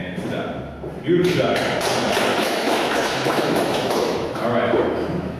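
Dance shoes tapping and shuffling on a hardwood floor as salsa steps are danced, a quick run of sharp taps that starts about a second in and fades out near the end.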